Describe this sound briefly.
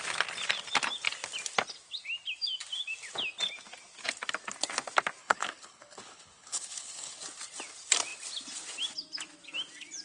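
Rustling of pumpkin vines and leaves being handled, with many sharp clicks and knocks from loose stones, while small birds chirp in two short spells.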